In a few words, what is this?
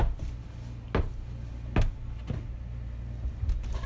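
footsteps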